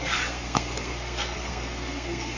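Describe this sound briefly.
Aquarium shop ambience.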